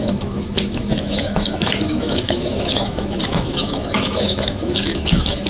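Eating by hand: fingers mixing rice and fish curry on plates, with many small scattered clicks and wet squishing, and some chewing.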